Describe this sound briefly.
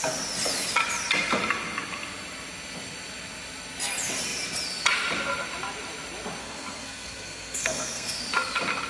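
Optimizing cross-cut saw cutting wooden boards.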